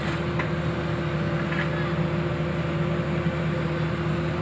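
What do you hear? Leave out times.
Engine and hydraulics of a horizontal directional drilling rig running steadily.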